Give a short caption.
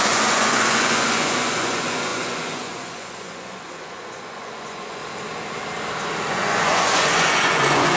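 Road vehicles passing one after another.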